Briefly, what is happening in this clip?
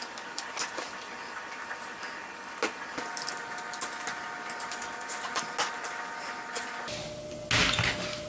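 Scattered sharp clicks and light knocks of walnut frame pieces and a one-handed bar clamp being set and squeezed in a wooden frame-clamping jig.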